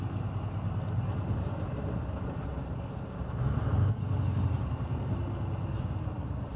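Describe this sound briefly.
Scania R500 V8 truck engine with loud exhaust pipes pulling through town. Its low, heavy note rises and eases off several times, with brief dips between gears and a few sharp clicks.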